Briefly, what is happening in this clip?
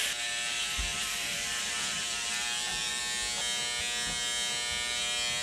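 Electric shaver running with a steady buzz as it is worked over a man's chin and jaw.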